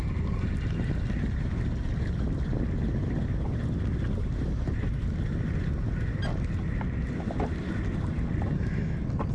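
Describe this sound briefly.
Steady wind buffeting the microphone, a loud low rumble, with a few faint light clicks.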